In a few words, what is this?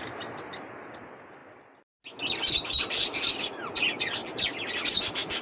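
budgerigar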